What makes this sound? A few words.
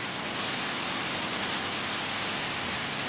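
static noise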